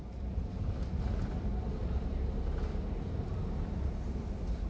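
Ferry engine running steadily as the boat comes alongside to berth, with wind buffeting the microphone.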